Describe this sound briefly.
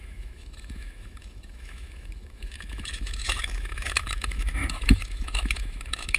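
Ice skate blades gliding and scraping on natural canal ice, over a low wind rumble on the microphone.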